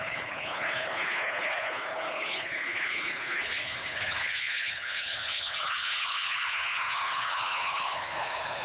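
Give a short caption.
Jet noise of a Eurofighter Typhoon's twin engines as it lands and rolls along the runway.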